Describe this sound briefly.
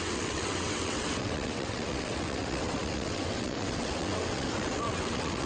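Steady rush of a fast stream tumbling over rocks: whitewater running past a stone mill wall.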